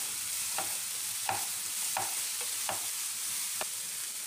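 Sliced onions sautéing in oil in a non-stick frying pan: a steady soft sizzle under repeated scraping strokes of a spatula stirring them, a little more than one stroke a second.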